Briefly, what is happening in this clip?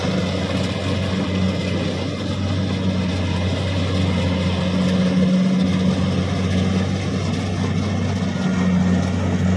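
Kubota DC-70 rice combine harvester's diesel engine running steadily, a constant low drone.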